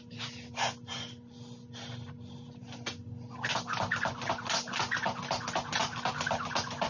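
A few scattered knocks and rustles, then, from about three seconds in, skipping with a jump rope: the rope and feet strike the concrete floor in a quick, steady rhythm. A faint steady electrical hum sits underneath.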